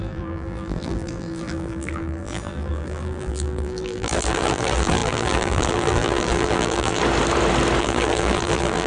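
A pan of braised aged kimchi with pork back ribs bubbling at a steady simmer. It starts sharply about four seconds in, just after two quick clicks. Before that there are only faint scattered clicks.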